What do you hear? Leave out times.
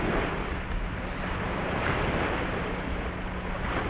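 Small lake waves washing onto a sand beach, with wind buffeting the microphone in a steady low rumble.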